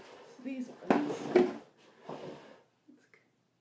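A woman's short wordless vocal sounds over a rustle of handling noise, loudest about a second in and fading out before the end.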